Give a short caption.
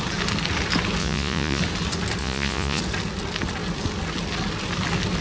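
Bicycle rolling along a forest path: the tyres make a steady noise with many small clicks and ticks, over a steady low rumble.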